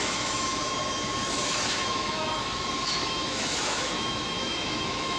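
Steady mechanical rumble with a thin continuous whine running through it.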